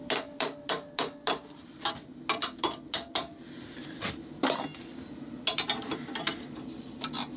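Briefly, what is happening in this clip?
Ball-peen hammer striking a forged steel trace hook held on a bending jig clamped in a leg vise.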